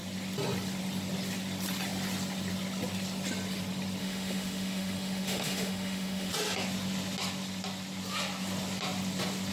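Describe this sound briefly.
Metal spatula and utensils clinking and scraping against a wok and pots while food is stirred and fried.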